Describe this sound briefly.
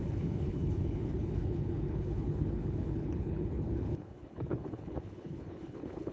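Road vehicle running at speed: steady engine and road noise with a low drone.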